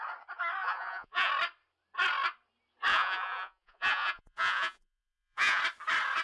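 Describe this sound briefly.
Macaw squawking over and over in quick succession, with a few short breaks.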